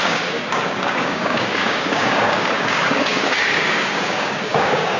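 Ice hockey play: a steady scraping hiss of skates on the ice, with sharp knocks of sticks on the puck, one about three-quarters of a second in and another near the end.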